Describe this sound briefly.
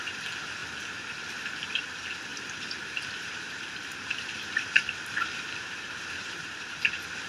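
Heavy rain falling steadily and pouring off a roof edge, with many sharp drops and splashes ticking through the hiss. No thunder is heard.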